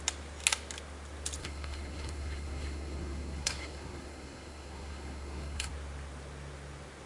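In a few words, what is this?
twigs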